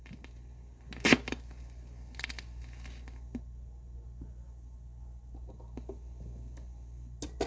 Sound effects > Objects / House appliances
COMPhono-Samsung Galaxy Smartphone Vinyl Record, Stop, Needle Up Nicholas Judy TDC
A vinyl record stops and needle up.
needle, Phone-recording, record, stop, up, vinyl